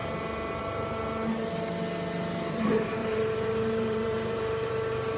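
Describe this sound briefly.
Hydraulic wood-shavings baling press running with a steady hum from its motor and hydraulic pump. The hum changes tone several times as the press works through its cycle, and a few short knocks come from the machine.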